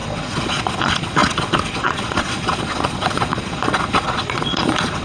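Plastic spoon stirring Bondo body filler and hardener in a plastic cup, making irregular quick clicks and scrapes against the cup.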